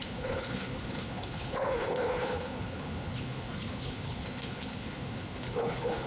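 Songbirds chirping in short high notes and ticks around backyard feeders, with one louder, lower animal call about two seconds in and a shorter one near the end.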